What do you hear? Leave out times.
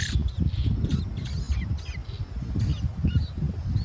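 Songbird nestlings begging in the nest.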